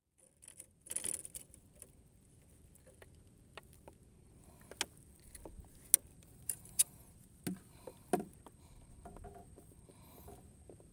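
Scattered sharp clicks and a few dull knocks from a caught fish, a hook and fishing line being handled at close range in a wooden boat.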